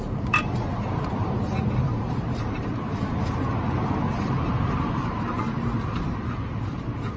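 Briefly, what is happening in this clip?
Oil filter housing cap of a Saab 9-5's 2.8 V6 turbo being unscrewed by hand: light scrapes and clicks from the cap and its threads.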